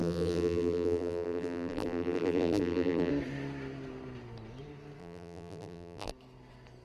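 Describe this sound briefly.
Rally car engines revving hard on a tarmac stage, the note climbing under acceleration and dropping at gear changes and lifts, across several passes joined by abrupt cuts.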